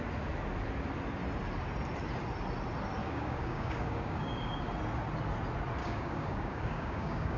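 Steady, low rumble of city street traffic, even throughout with no distinct events.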